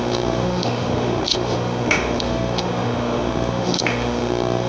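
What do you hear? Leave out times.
Oil heating in a non-stick pot on a gas burner: scattered sharp ticks and pops, about a dozen, over a steady low hum. The oil is coming up to temperature for tempering.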